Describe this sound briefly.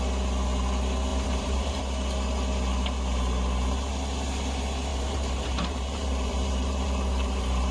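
Diesel engines of a JCB backhoe loader and an Eicher tractor running steadily as the backhoe loads soil into the tractor's trolley.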